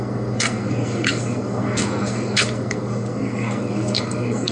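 Ice being cracked and sucked in the mouth: about six short, sharp clicks and cracks at uneven intervals, over a steady low hum.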